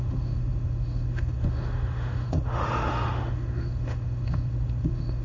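Lighters and small gear being handled and set down on a hard desktop: a few light clicks, then one sharper knock about two and a half seconds in followed by a brief rustle, over a steady low hum.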